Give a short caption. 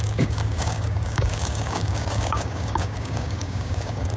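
A plastic tobacco pouch crinkles as it is handled, with a few sharp clicks and taps, over a low steady hum.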